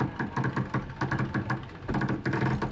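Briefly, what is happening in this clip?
Sailboat winch hauling in the spinnaker halyard under load to hoist the inflatable dinghy aboard.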